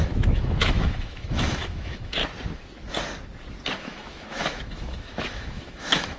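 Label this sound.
footsteps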